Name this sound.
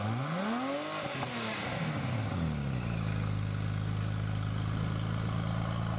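car engine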